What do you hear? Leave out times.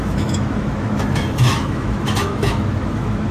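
Noodle stall kitchen ambience: a steady low hum and rumble with faint voices, and a few sharp clinks of ladle and bowls as noodles are dished up.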